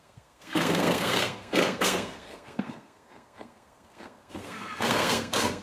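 Cordless drill driving screws into metal roofing panels, running in two spells of about a second each with a brief one between.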